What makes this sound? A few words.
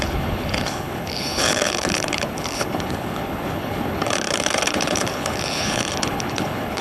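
footsteps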